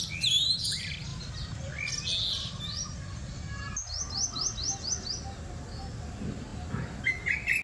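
Small birds chirping and calling, including a quick run of about seven descending notes about halfway through, over low background noise.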